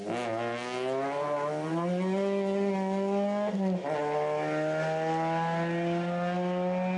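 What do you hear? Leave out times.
Peugeot 206 RC rally car's four-cylinder engine revving hard, its pitch rising and falling with throttle lifts through the corners.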